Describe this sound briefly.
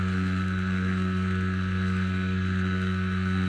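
Light aircraft's propeller engine droning steadily in flight.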